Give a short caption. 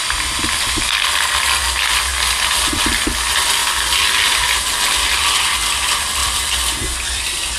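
Small plastic DC gearmotors of a Raspberry Pi differential-drive robot running with a steady gritty whirr. A few sharp clicks or knocks stand out.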